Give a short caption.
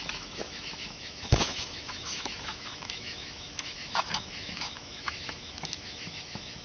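Steady, high-pitched chirring of a night insect chorus, likely crickets, lasting throughout.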